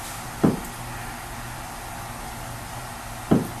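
Two single heavy knocks or thumps about three seconds apart, deep and sharp, in a quiet room with a low steady hum. They answer a request to stomp or hit something, and the listeners take them as a spirit's reply.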